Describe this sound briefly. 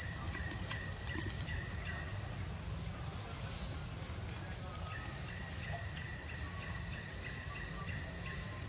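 Steady high-pitched drone of insects, with a low rumble underneath.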